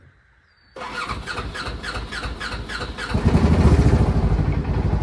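Polaris Ranger 900 XP's twin-cylinder engine cranking on the starter at about four strokes a second, then catching about two seconds later and settling into a steady idle.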